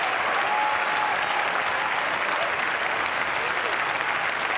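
A large audience applauding steadily, a dense continuous clapping with a few voices calling out from the crowd.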